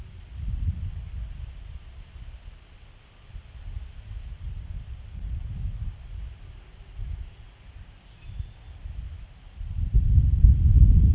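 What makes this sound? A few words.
insect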